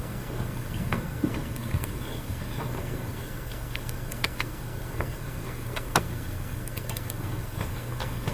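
Irregular clicks of computer mice and keyboard keys, some in quick pairs, over a steady low hum of room and computer noise.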